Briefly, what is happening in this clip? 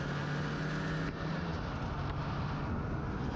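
Snowmobile engine running steadily at riding speed.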